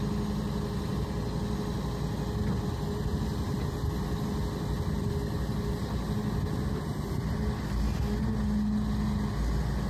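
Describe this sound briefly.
Excavator's diesel engine running steadily with a low hum.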